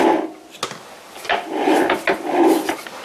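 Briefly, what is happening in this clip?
Small metal lathe cutting a screw thread under power.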